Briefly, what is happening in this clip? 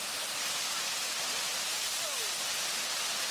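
Steady rushing of whitewater from a fast river standing wave, churning over a ledge at an even level.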